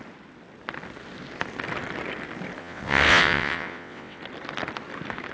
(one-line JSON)
{"title": "High tide waves heard from under the stones, Romney Marsh, UK - High tide waves heard from under the stones", "date": "2021-07-24 13:15:00", "description": "Recorded by a hydrophone (underwater microphone) in combination with normal mics this gives an impression of how it sounds to be amongst, or under, the stones as the waves break above.", "latitude": "50.92", "longitude": "0.98", "timezone": "Europe/London"}